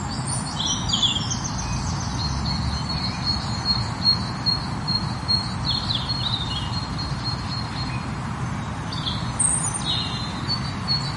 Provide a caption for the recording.
Birdsong in a park. Peaceful